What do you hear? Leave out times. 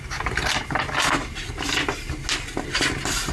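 Pages of a picture book being turned and handled.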